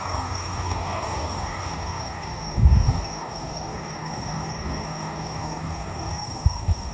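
Insect trilling steadily in a high, evenly pulsing tone. A few low thumps come about two and a half seconds in and again near the end.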